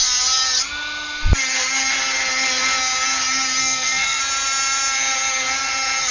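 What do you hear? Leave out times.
Dremel rotary tool with a cut-off wheel running at high speed and cutting into the ITX case's frame and perforated metal mesh panel: a steady high whine with a grinding hiss.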